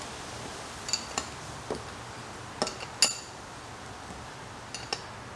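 A 19 mm open-end wrench clinking against a hose fitting on an oil catch can as it is repositioned turn by turn to tighten the fitting. Scattered light metallic clicks, about eight in all, the loudest a little past two and a half seconds in.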